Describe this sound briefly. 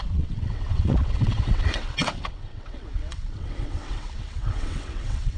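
Shotgun shots in quick succession.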